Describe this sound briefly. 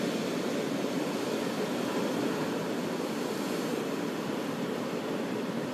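Ocean surf washing onto a beach.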